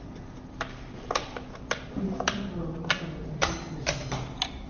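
Plastic Othello discs clicking against each other and the board as one is placed and a row is flipped over by hand: a series of sharp, separate clicks about half a second apart.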